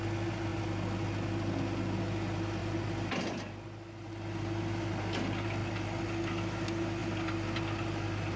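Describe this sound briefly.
John Deere 4045T four-cylinder turbo diesel engine of a backhoe idling steadily.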